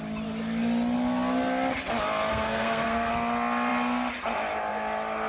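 Race car engine accelerating hard up a hillclimb course. The pitch rises steadily and drops back at two gear changes about two and a half seconds apart.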